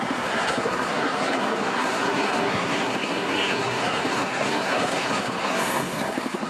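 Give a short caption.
Class 66 diesel-electric freight locomotive, with its two-stroke V12 diesel, passing close at speed with a train of loaded ballast wagons.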